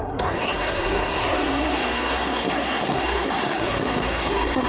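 Electric hand mixer switched on about half a second in, its motor whining up to speed and then running steadily as the beaters whip eggs into creamed butter and sugar, with repeated knocks of the beaters against the metal bowl.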